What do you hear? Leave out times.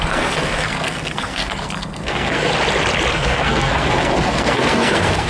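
Wooden paddle working a small aluminium jon boat through shallow water: water swishing and gurgling around the paddle and hull.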